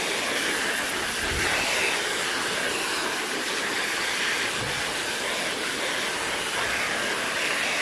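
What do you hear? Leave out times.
Handheld hair dryer blowing a steady stream of hot air onto a motorcycle headlight assembly, heating the sealant around the lens so it softens and the lens can be pried off.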